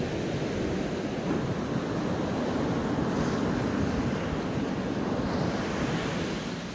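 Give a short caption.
Surf breaking and washing up a sandy beach.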